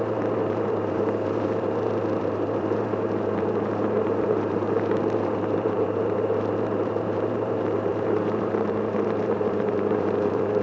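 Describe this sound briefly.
Touring motorcycle riding at a steady cruising speed on a wet road: engine hum and a steady whine under a constant rush of wind and road noise.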